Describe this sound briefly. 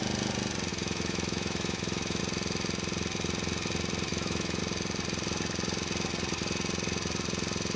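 Harbor Freight Predator 420cc single-cylinder engine running steadily on its first run after being started.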